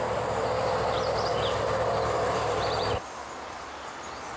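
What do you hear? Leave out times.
Small birds chirping.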